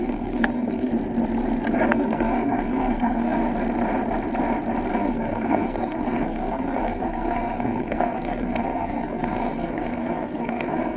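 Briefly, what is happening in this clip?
Steady running rumble of a small vehicle travelling along a brick-paved path, with a constant low hum and many small rattles and clicks.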